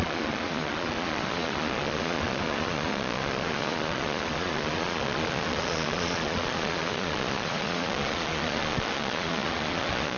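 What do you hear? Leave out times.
Steady rushing wash of breaking ocean surf mixed with wind.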